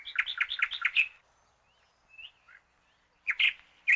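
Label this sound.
hummingbird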